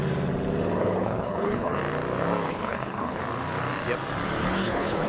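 A car engine revving hard under heavy acceleration as a driver floors it, its pitch rising and falling several times.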